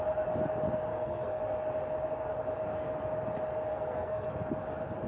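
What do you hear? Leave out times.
Jet airliner engines at takeoff power, heard across the airfield: a steady whine held at one pitch over a broad rumble.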